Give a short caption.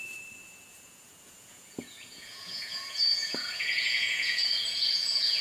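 A person whistling a high, warbling, bird-like call with quick trills, imitating a bird with the mouth.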